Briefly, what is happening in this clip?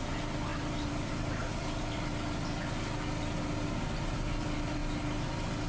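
High-pressure drain jetter's engine running steadily at a constant pitch, driving the jetting hose in the sewer line.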